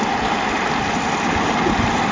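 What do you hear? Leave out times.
Shallow river flowing steadily over gravel.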